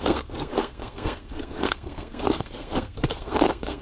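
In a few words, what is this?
ice chewing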